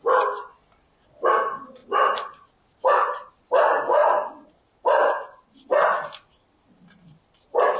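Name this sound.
dog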